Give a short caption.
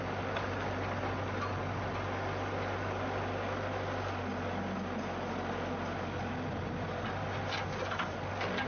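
Bobcat S185 skid steer's diesel engine running steadily under throttle.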